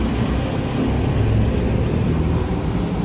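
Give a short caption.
City bus diesel engines running close by.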